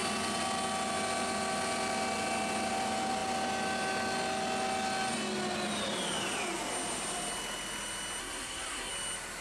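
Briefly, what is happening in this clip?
Hyundai R140W wheeled excavator driving, its engine and travel drive giving a whine with many overtones.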